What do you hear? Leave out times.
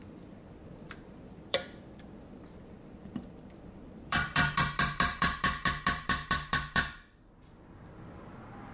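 A metal serving utensil scraping and clinking against the pot of a Ninja cooker while turning chicken in sauce.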